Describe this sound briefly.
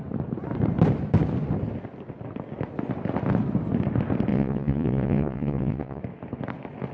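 Aerial fireworks display: a continuous crackle of distant shells bursting, with repeated sharp bangs.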